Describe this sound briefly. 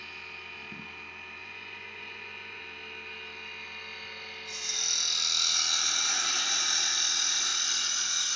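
Wood lathe running with a steady motor hum while a turning tool cuts the spinning cedar blank in a loud hiss.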